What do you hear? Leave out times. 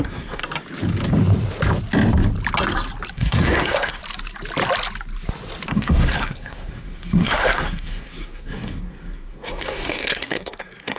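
Irregular splashing and knocking around a canoe as a hooked smallmouth bass thrashes at the surface beside the hull and is drawn in and lifted out by hand.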